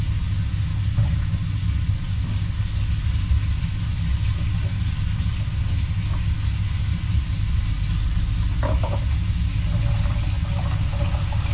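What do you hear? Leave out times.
A steady rushing noise with a low hum underneath, unchanging throughout, with a few faint knocks on top.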